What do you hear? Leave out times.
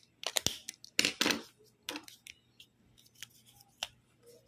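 Preppy fountain pen nib scratching across planner paper in a series of short, quick strokes as tasks are ticked and crossed out.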